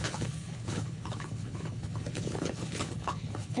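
Soft, scattered rustling and light clicks of a clear plastic bag and small toys being handled and packed, over a faint steady low hum.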